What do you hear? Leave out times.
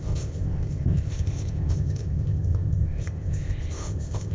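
Pencil tracing around a paper envelope template: a faint scratchy scraping of pencil on paper, over a steady low hum.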